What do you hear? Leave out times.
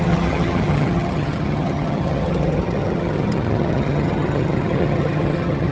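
Interior sound of a 1997 Mercedes-Benz O405 GN2 articulated bus under way.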